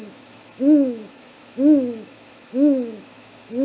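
Great gray owl giving a slow series of deep, evenly spaced hoots, about one a second, five in all. Each hoot rises slightly and then falls in pitch.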